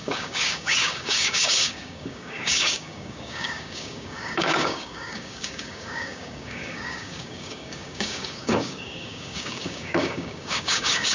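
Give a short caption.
A cloth wad scrubbing the mesh of a wooden screen-printing frame in quick back-and-forth strokes, cleaning off ink, with a couple of short pauses. A few sharp knocks stand out.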